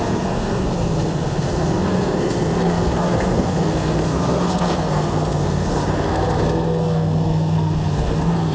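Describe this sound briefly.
1973 Range Rover's V8 engine pulling under load as the 4x4 climbs a steep, muddy track.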